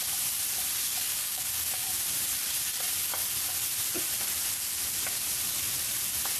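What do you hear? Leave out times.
Chopped onions sizzling in hot oil in a shallow pan while a wooden spatula stirs them, with scattered light clicks. The onions are being sautéed soft in the tempering before the other vegetables go in.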